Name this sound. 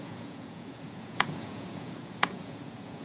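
computer mouse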